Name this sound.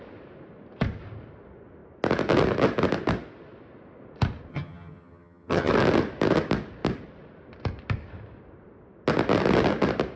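fireworks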